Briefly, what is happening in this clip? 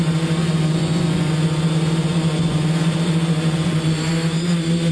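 DJI F550 hexacopter's six electric motors and freshly balanced propellers humming steadily in flight.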